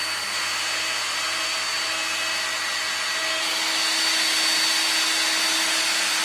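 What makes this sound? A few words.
router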